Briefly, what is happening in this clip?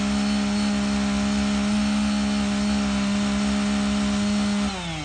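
A Kubota MX5400 tractor's diesel engine runs steadily.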